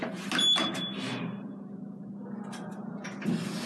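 Lift car floor button pressed: a click with a short high beep about half a second in, followed by a low steady hum inside the car and a soft rush of noise building near the end.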